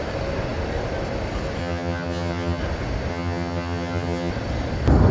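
Steady low rumble of outdoor city background noise, with no thunder heard. About four and a half seconds in, it jumps suddenly much louder and stays loud.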